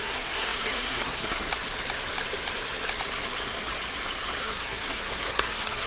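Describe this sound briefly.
Steady, even rushing noise like running water.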